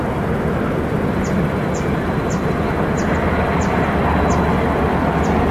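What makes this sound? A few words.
freight train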